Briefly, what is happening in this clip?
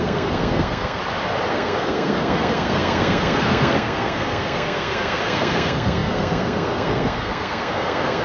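Ocean surf breaking and washing up the beach, with wind rushing over the microphone.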